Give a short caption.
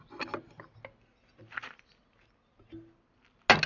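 Metal clinks and knocks of hand tools on a Honda Dio scooter engine's magneto flywheel, as a flywheel puller is worked with a spanner and the flywheel is pulled off the crankshaft. The knocks come singly and irregularly.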